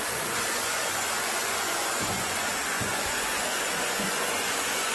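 Dyson hair dryer blowing air steadily while drying wet hair.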